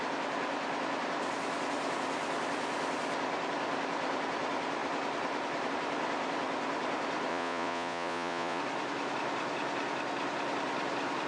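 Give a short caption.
Air-jet weaving looms running in a weaving shed: a loud, steady, dense machine din with a faint constant hum running through it.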